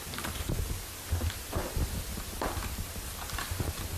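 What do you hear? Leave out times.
Mother cat purring, a low pulsing rumble, while her eight-day-old kittens nurse, with scattered small wet clicks and smacks of suckling.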